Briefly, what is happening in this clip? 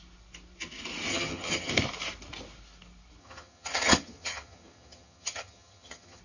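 Plastic snowball-maker scoop digging into and packing powdery freezer frost. It makes crunchy scrapes.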